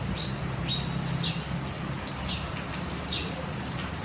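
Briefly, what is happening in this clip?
Rain falling steadily on stone paving.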